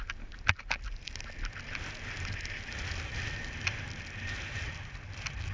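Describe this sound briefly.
Snow hissing under a downhill skier's gear, with wind rumbling on the helmet camera's microphone.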